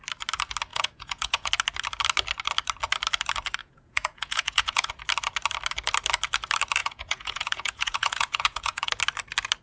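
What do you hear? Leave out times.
Continuous typing on a Keychron K1 v4 low-profile mechanical keyboard with Gateron low-profile brown tactile switches.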